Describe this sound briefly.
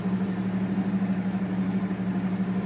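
1997 Jeep Grand Cherokee ZJ's 4.0 straight-six idling steadily, heard from inside the cab as an even low hum with a slight pulse.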